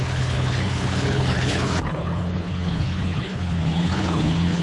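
Off-road 4x4 engine running under load as the vehicle wades through deep water, then, after a cut about two seconds in, a 4x4 engine revving hard as it churns through mud, its pitch climbing near the end.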